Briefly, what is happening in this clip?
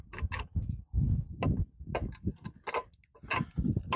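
1966 Mustang brake pedal and steel pedal support being fitted together by hand: the pivot shaft, bushings and washers going in with an irregular string of metal taps, clinks and knocks.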